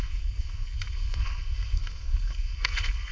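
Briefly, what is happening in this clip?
Shallow muddy water splashing and sloshing around wading legs as a crab hook is worked into the mud, with scattered sharp ticks and a steady low rumble underneath.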